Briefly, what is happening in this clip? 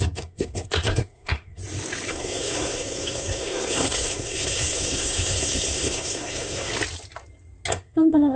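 A knife scraping scales off a rainbow trout's skin in a wet sink, in quick repeated strokes.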